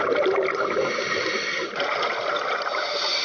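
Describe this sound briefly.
Scuba regulator breathing underwater.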